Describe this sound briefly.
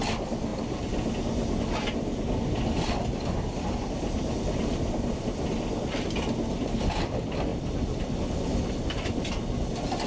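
BR Standard 9F 2-10-0 steam locomotive running along the line, with steady running noise and irregular clicks of the wheels over the rail joints.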